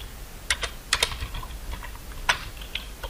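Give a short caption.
Computer keyboard being typed on: a few faint, scattered keystrokes.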